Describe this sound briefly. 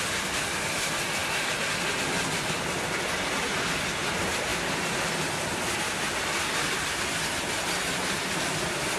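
Container freight train wagons rolling past close by: a steady, unbroken noise of steel wheels running on the rails.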